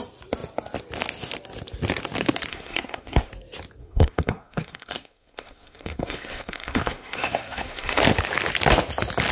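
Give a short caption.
Packing tape being pulled off and clear plastic wrapping crinkling, in irregular rustling and tearing bursts.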